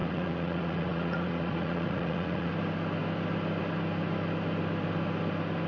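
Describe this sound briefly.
Microwave oven running on full power.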